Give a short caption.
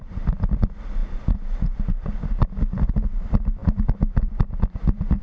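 Wind buffeting a helmet camera's microphone, with skis scraping and chattering over groomed snow at speed.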